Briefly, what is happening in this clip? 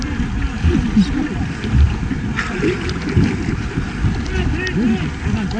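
Water sloshing close to a microphone held at the waterline, with several men's voices calling faintly in the background, no words clear.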